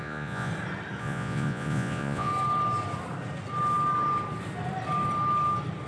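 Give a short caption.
Vehicle reversing alarm beeping.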